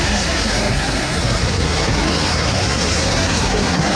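Steady low rumble of a motor vehicle engine in a city street, with a light click about two seconds in.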